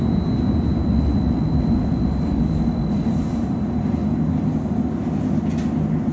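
A 2015 Inekon 121 Trio streetcar running on its rails, heard from inside the car as a steady low rumble. A thin high whine over the rumble fades out about halfway through.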